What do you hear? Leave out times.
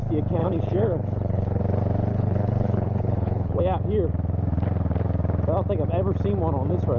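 Kawasaki Versys 650's parallel-twin engine running steadily at cruising speed on a gravel road, heard from the rider's own camera.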